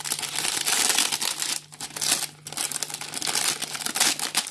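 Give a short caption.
Clear plastic bag crinkling as it is slit open and a plastic model kit runner is pulled out of it. It crackles almost continuously.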